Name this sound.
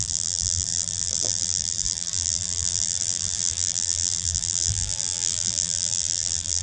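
insects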